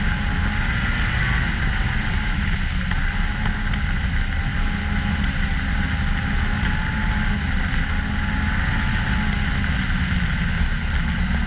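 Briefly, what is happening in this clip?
Ski-Doo MXZ 600 snowmobile engine running at trail speed.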